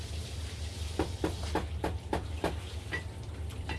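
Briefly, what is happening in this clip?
Chinese cleaver chopping through braised beef tripe and brisket onto a thick round wooden chopping block, knocking in quick runs of strokes with pauses between. A steady low hum runs underneath.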